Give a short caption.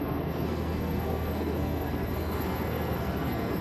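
JR HC85 series hybrid diesel railcar standing with its engine idling: a steady low hum.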